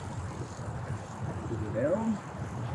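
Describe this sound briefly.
Steady rushing of wind on the microphone and tyre noise while riding a bicycle along a paved path.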